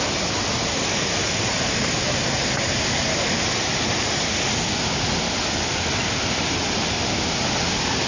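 Steady, even rushing of a waterfall, with no breaks or changes, and a single faint click about three seconds in.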